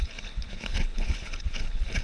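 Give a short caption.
Cannondale Trail 7 mountain bike rolling over a dirt and gravel trail: tyres crunching and the bike rattling and clattering over the bumps, with a low rumble underneath.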